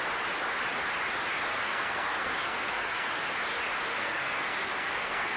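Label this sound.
applause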